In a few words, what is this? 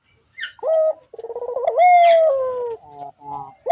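dove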